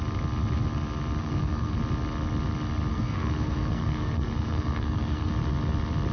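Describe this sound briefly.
Small electric DC motor of a homemade toy tractor running steadily as it drives the wheels along the floor: a constant whine over a rattling low rumble.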